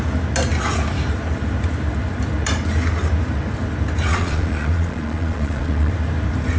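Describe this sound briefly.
A spoon stirring and scraping a thick vegetable masala around a nonstick kadhai, with irregular scrapes and light clinks against the pan, over a steady low hum.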